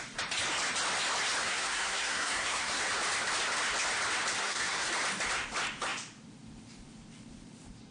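Audience applauding, a dense, loud clatter of clapping that lasts about six seconds and then stops.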